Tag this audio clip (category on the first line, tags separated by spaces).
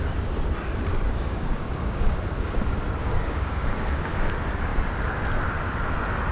Soundscapes > Urban
2025 81000 Albi City Early Early-morning France FR-AV2 french hand-held handheld market Mono morning NT5 Occitanie Outdoor people Rode Saturday Single-mic-mono Tarn Tascam urbain walking walk-though walkthough Wind-cover WS8